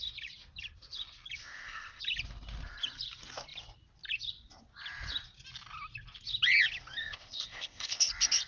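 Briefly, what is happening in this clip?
A mixed aviary flock of zebra finches, budgerigars and a cockatiel chirping and calling over one another in a constant stream of short calls.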